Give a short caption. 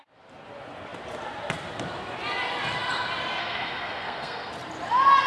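Indoor volleyball play: the ball being struck, with players and spectators shouting and calling out at intervals.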